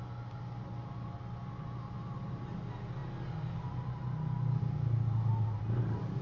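Low rumble of a motor vehicle's engine, swelling louder toward the middle and peaking about five seconds in, like a vehicle passing.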